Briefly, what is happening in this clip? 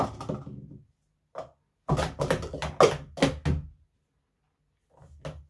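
Plastic sport-stacking cups clattering rapidly as a 3-3-3 stack is built up and taken back down at speed. There are two busy runs of cup clicks.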